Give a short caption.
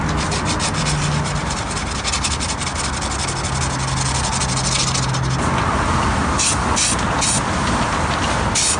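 Wet sandpaper rubbed by hand over a primed metal plate, a faint steady scrubbing.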